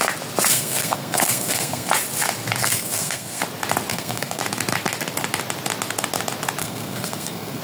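A paper squishy crinkling and crackling as fingers squeeze and press it. The crackles are louder and more spaced out at first, then quicker and smaller from about halfway, and they die away near the end.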